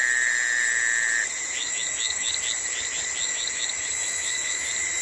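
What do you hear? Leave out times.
Tropical rainforest chorus of frogs and insects: a steady high trilling drone.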